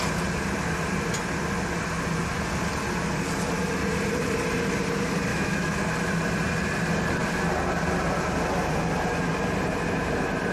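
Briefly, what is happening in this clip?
Multi-blade marble resizing machine running steadily, its water-cooled circular saw blades cutting through a marble slab: a constant machine drone with hiss and a few steady tones.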